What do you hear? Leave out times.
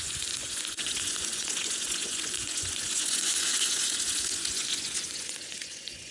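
Marinated chicken pieces frying on a ribbed grill plate.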